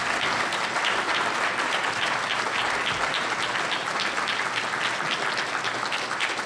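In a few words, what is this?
audience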